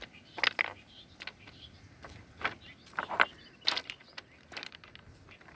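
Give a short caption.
Footsteps on loose, rounded river stones: irregular clacks and knocks as the stones shift and strike each other underfoot.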